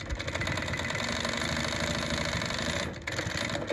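Consew 339RBATCWL(N) double-needle walking foot industrial sewing machine stitching through two layers of heavy fabric, a fast even chatter of stitches. It picks up about half a second in and runs at speed until about three seconds in, then slows to a few separate clacks and stops.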